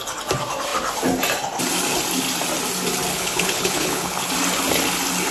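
A few light knocks, then a steady rushing hiss with a faint low hum that sets in a little under two seconds in and holds.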